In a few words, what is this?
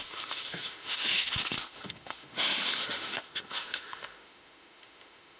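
burp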